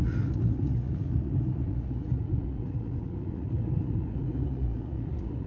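Steady low rumble of road and engine noise inside a moving car's cabin.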